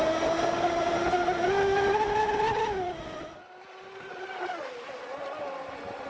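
A radio-controlled speedboat's motor whines at speed, heard close up, its pitch climbing steadily for about three seconds before cutting off. After that a quieter run of an RC speedboat's motor follows, dipping in pitch about a second later and then holding steady.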